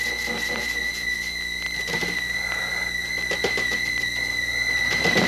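A steady high-pitched whine from the old videotape recording, under faint rustles and small knocks of movement; a louder swell of sound comes near the end.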